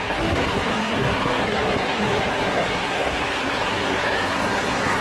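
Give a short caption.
Steady outdoor city background from high up.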